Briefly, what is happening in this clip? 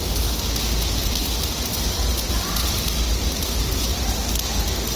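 Shielded metal arc (stick) welding on a carbon-steel pipe joint: the electrode arc crackles and hisses steadily, with a low hum underneath.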